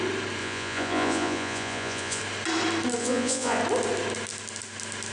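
Sesame seeds dry-roasting in a nonstick pot. A spoon scrapes through them, then small crackling clicks from the hot seeds come thicker toward the end.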